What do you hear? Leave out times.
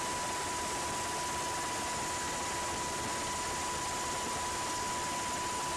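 Steady engine noise: an even roar with a constant high-pitched whine over it, unchanging in pitch and level.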